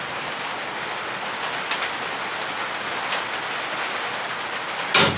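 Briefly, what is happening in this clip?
Hammer blows on steel, driving out the roll pin that holds the threaded end on the sawmill carriage's stabilizer control rod. The blows come in quick runs of about seven sharp metal strikes.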